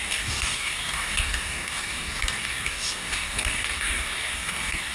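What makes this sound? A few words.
ice skates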